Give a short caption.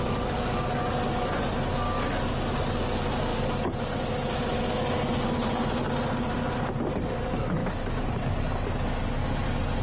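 Freightliner 122SD truck's diesel engine idling steadily, heard from inside the cab.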